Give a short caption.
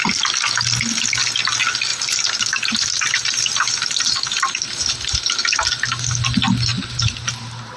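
Battered shrimp deep-frying in hot oil in a pan, the oil sizzling with a dense run of small crackles and pops.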